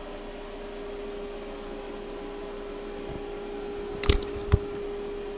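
A running motor gives a steady mechanical whir with one constant tone. Two sharp knocks come about half a second apart, a little past the middle.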